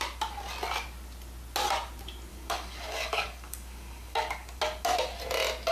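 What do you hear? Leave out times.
Spoon clinking and scraping against a tin can and glass baking dish as cherry pie filling is emptied out.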